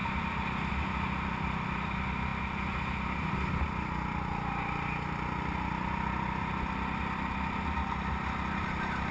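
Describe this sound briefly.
Go-kart engine running steadily under throttle, heard from on board the kart, its pitch dipping and rising slightly through the corners.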